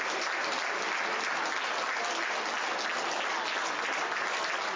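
Crowd applauding steadily, many hands clapping together without a break.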